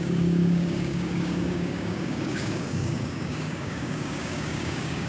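Single-cylinder four-stroke petrol engine (Matsumoto MGX 100) of a 1.5-inch mini portable water pump, running steadily.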